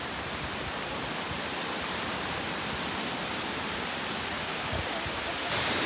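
Steady rush of ocean surf and wind on a beach, louder from about five and a half seconds in.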